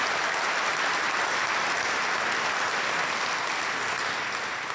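Audience in a hall applauding, the clapping slowly fading toward the end.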